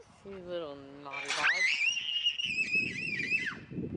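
A young child's voice: a short drawn-out call, then a long, very high-pitched squeal held for about two seconds before it drops away near the end.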